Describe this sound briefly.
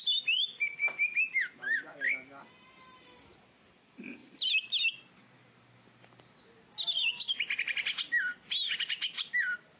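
Caged green leafbird (cucak ijo) singing loud, rapid phrases of sweeping whistles and fast trills in three bursts with pauses between. A short low muffled sound comes just before the first burst.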